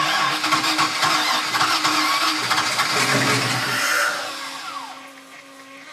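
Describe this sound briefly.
Mercruiser 7.4-litre (454 cubic inch) MPI V8 sterndrive engine starting and running after being hydrolocked with water.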